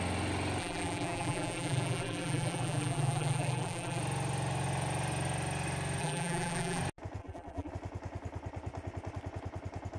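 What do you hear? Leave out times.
Kawasaki KLR650's single-cylinder four-stroke engine running just after being started, idling steadily.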